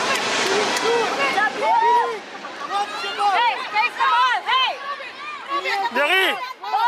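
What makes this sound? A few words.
children's voices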